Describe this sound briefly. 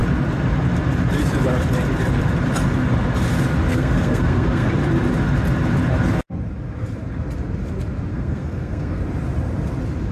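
Steady airport terminal ambience at a departure gate: a low rumble with the murmur of distant voices.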